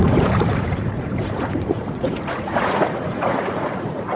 Askar, Bahreïn - Port de pêche - Askar - Bahrain
Askar - Barhain - ambiance du soir - port de pêche
المحافظة الجنوبية, البحرين, May 2021